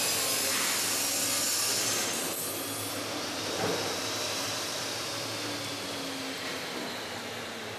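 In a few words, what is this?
power tool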